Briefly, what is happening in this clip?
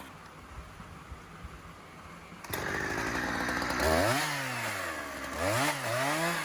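Husqvarna 365 X-Torq two-stroke chainsaw cutting through beech at full throttle, its pitch wavering as the chain bites into the wood.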